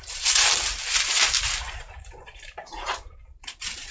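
Bubble wrap crinkling and rustling as it is handled and pulled around a bat, in irregular crackly bursts that are strongest in the first two seconds and fainter after.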